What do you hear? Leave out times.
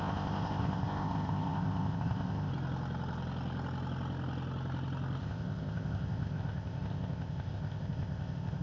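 Vintage unstyled farm tractor's engine running.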